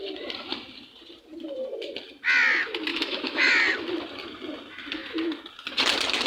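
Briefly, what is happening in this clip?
A flock of domestic pigeons cooing over and over, with a few short higher chirps.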